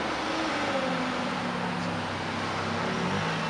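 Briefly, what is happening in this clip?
Peterbilt 359 semi truck's diesel engine pulling away with a loaded flatbed trailer, its pitch rising and falling through gear changes.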